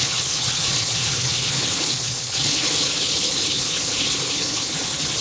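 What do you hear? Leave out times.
Lego pneumatic inline-12 engine running on compressed air.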